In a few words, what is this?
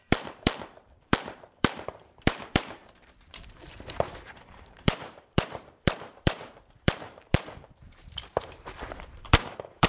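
pistol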